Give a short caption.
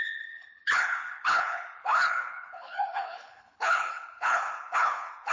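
Yorkshire terrier whining a few times.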